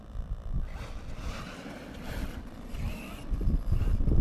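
Arrma Nero RC monster truck's brushless electric motor whining as it drives over gravel, with wind buffeting the microphone, the wind rumble growing loudest near the end.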